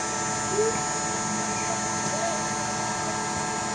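Hot air rework station blowing over a phone circuit board: a steady hum with several thin, high steady tones. It is desoldering the filter capacitor in the LCD backlight section, suspected of causing the short.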